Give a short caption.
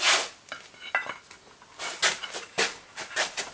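Metallic clinks and knocks of a CVT driven clutch being handled and a rubber drive belt being fitted into its sheaves.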